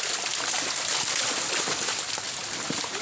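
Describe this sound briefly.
Dense splashing and slapping of many netted fish thrashing in shallow water, a continuous crackle of small splashes and flaps.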